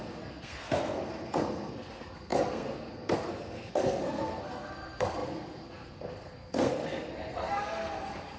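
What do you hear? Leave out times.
Soft tennis rally.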